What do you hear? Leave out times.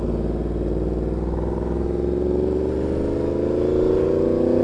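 Sport motorcycle engines running at idle, steady and low.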